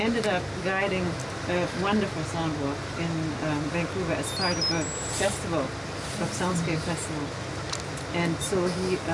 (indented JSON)
{
  "title": "soundwalk, Koli, Finland, Suomi, Suomen tasavalta - soundwalk, Koli",
  "date": "2010-06-18 12:30:00",
  "description": "Koli, soundwalk, introduction, ideas, words, Finland, WFAE, Hildegard Westerkamp, Suomi",
  "latitude": "63.10",
  "longitude": "29.82",
  "altitude": "91",
  "timezone": "Europe/Helsinki"
}